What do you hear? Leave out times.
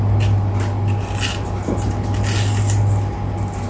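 Parrot beaks biting and crunching apple flesh off a plate, making small scattered clicks and crunches.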